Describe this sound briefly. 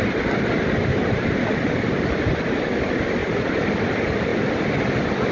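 Wind buffeting a smartphone microphone as a steady low rumble, over the continuous wash of surf breaking on the beach.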